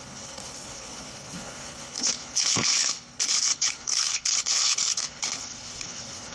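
Wire-feed welder arcing on a steel angle-iron frame: a string of about six short, loud bursts of arc noise that start about two seconds in and stop about a second before the end.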